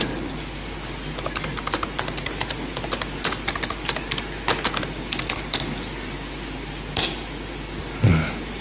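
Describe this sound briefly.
Typing on a computer keyboard: irregular bursts of keystrokes with short pauses between them.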